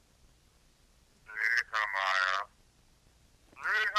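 A person's voice in two short murmured bits: one about one and a half seconds in, lasting about a second, and another starting just before the end. A steady background hiss runs beneath.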